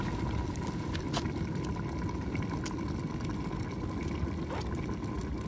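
Open wood fire with the three-legged cast-iron potjie pot simmering on it: a steady low hiss with a few sharp crackles scattered through, fading out at the very end.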